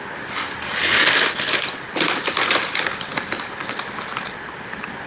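Plastic snack packets and a plastic carrier bag rustling and crinkling as they are handled. The rustle is loudest about a second in, with a few sharp crackles, then fades to light crackling.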